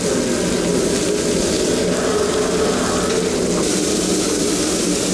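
Mullet steaks sizzling in hot oil on a flat griddle pan, over a steady mechanical roar with a low hum.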